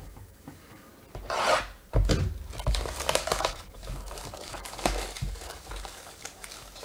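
Plastic shrink wrap being torn off a cardboard card box and crinkled by gloved hands. A run of rips and rustles starts about a second in, is loudest just after, and tapers off in smaller crinkles toward the end.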